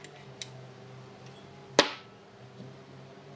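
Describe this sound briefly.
Sharp metallic clicks of small steel parts from an impact wrench's gearing, its gear pins and gears, being handled and set down.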